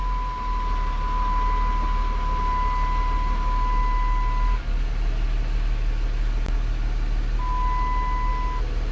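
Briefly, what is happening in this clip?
Third-generation Ram 2500's Cummins common-rail diesel being started from the cab: a few key clicks, a steady high warning chime.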